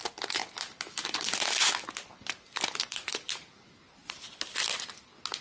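Small plastic zip bags of diamond-painting drills crinkling as they are handled: irregular crackles and clicks, loudest about one and a half seconds in and again about four and a half seconds in.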